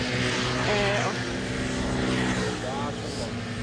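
A steady engine drone holding one pitch, with a brief voice heard twice over it.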